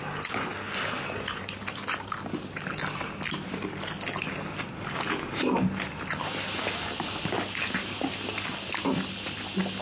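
Close-up sounds of two people eating spicy instant noodles with chopsticks: chewing and slurping, with many irregular clicks and smacks of the mouth.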